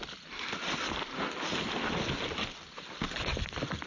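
Footsteps crunching and scraping over loose rocks and dry grass, in irregular steps with small clicks of stone underfoot.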